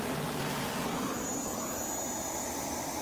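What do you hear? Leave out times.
Small homebuilt jet turbine engine running, heard in several cut-together clips: a high turbine whine over loud rushing exhaust noise.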